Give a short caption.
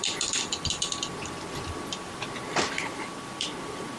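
Light clicks and ticks of hands working a bobbin holder and tying thread at the fly-tying vise while oval tinsel is tied in on the hook.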